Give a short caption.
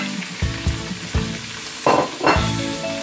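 Diced chicken breast and chopped onion sizzling in oil in a nonstick frying pan, with a wooden spatula stirring and knocking against the pan many times.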